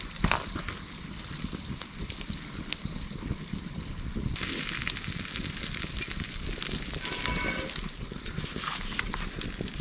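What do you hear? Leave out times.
Steady sizzling hiss of cooking over an open campfire.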